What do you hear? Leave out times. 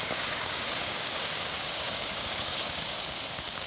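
Fireworks.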